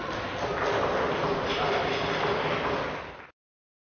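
Spectators applauding in an indoor court after a point, mixed with voices, cutting off suddenly near the end.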